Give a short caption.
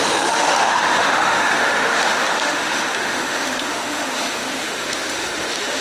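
Street traffic noise, with one vehicle passing close.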